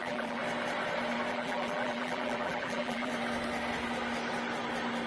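Motenergy electric motor driving an International 300 Utility tractor's transmission in gear and spinning a wheel at a steady speed. It makes a steady whine with a hum of gear and drivetrain noise.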